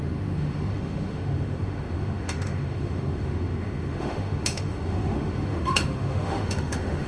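A metal spoon clinking lightly a few separate times against a small cup and a pot as food colouring is spooned over rice, over a steady low hum.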